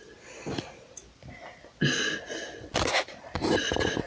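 A child gulping milk from a glass, his mouth burning from a hot chili pepper, with short whimpering, wheezy breaths. About three seconds in comes a sharp, loud click or knock, then a quick run of clicks and gasps.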